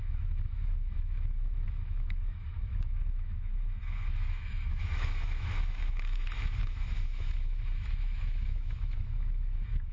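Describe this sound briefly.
Suzuki Grand Vitara driving along a muddy dirt track, heard through a camera mounted on the outside of the car: a steady low rumble of engine, road and wind buffeting.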